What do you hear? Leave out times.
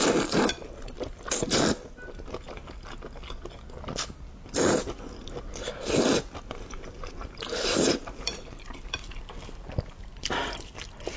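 A person eating wide flat noodles in spicy broth.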